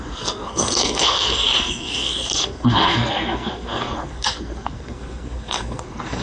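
A person chewing sauce-dipped seafood close to the microphone, with wet mouth noises and a few sharp clicks about a half, two and a half and four seconds in.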